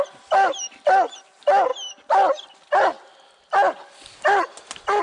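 Coonhound barking treed, a steady chop of about nine loud barks at nearly two a second: the call that tells the hunters it has a raccoon up the tree.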